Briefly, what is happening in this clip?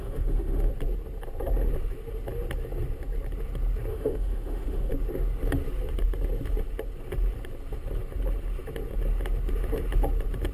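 Choppy harbour water slapping against a small boat's hull, with wind rumbling on the microphone.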